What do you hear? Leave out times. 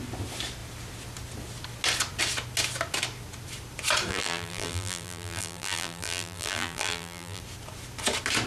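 Oracle cards being shuffled and dealt by hand: runs of quick, crisp card snaps and flicks in several clusters, with short pauses between them.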